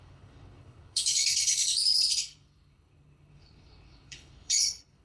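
Peach-faced lovebirds chattering: a loud, rapid burst of shrill chirps lasting about a second and a half, then a short chirp and a sharp loud call about a second later.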